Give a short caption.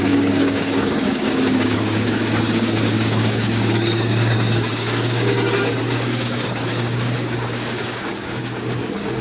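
Diesel engine of a heavy flatbed truck hauling an excavator, passing close by with tyre and road noise. The engine holds a steady low drone.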